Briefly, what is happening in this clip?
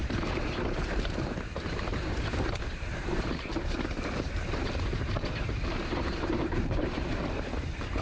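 Wind rushing over a point-of-view camera's microphone, mixed with the tyre and trail noise of a mountain bike (a mullet-setup Propain Spindrift) descending dirt singletrack at speed. The steady noise dips briefly a few times.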